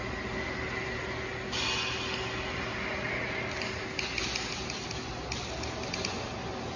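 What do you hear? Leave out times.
Steady factory workshop noise: a constant hum under a broad hiss.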